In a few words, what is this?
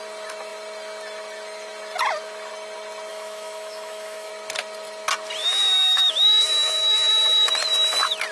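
scissors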